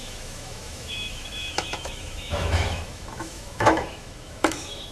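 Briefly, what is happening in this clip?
Metal clinks and knocks of meat grinder parts being handled: the perforated grinding plate and the four-blade cutting knife taken off the grinder head and set down on a plastic plate. About half a dozen short knocks.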